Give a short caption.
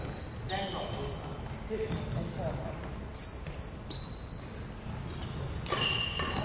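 Badminton rally in a sports hall.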